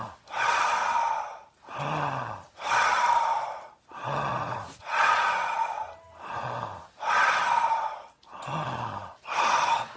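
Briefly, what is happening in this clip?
Rhythmic forced breathing of a group breathing exercise.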